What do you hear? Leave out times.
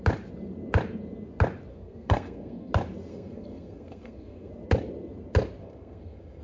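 Glority electric hammer drill with a chisel bit hammering into a concrete fence post base, splitting the concrete.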